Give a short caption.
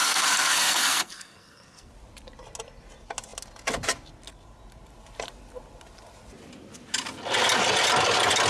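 Power tool run in four bursts.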